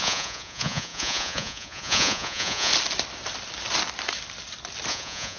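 Footsteps crunching and rustling through dry fallen leaves, an uneven run of steps about one or two a second.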